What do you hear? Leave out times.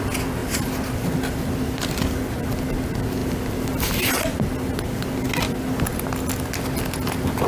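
Handling of a canvas card case.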